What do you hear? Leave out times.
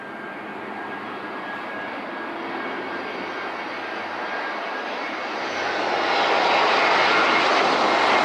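Jet engines of a Batik Air Airbus A320 on landing.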